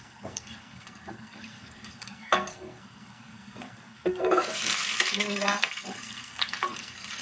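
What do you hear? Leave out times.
Garlic and ginger frying in oil in a pot, stirred with a silicone spatula that scrapes and taps against the pan.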